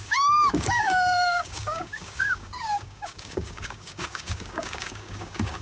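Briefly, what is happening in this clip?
Labrador puppies whimpering and yelping in a quick string of short cries that rise and fall in pitch, with small knocks and rustling as they squirm.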